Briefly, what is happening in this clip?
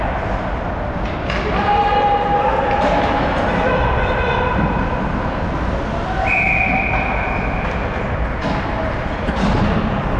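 Ice hockey game in an arena.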